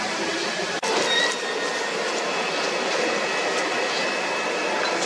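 Steady rushing noise of a busy dyeing workshop, with a few faint clinks and a brief break about a second in.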